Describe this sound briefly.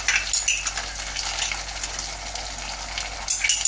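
Floured chicken breasts sizzling steadily in butter in a nonstick frying pan as spoonfuls of cream are dropped in, with a few light clicks of the spoon scattered through.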